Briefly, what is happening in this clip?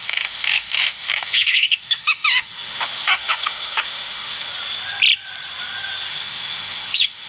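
Javan myna singing vigorously: long runs of fast rattling chatter and clicks, mixed with short rising whistled notes and brief pauses.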